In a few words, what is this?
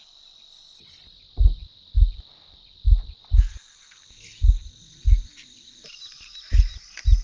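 crickets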